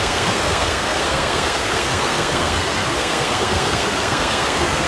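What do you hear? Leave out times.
Glacier-fed Kennicott River running: a steady, even rush of water with a strong low rumble underneath.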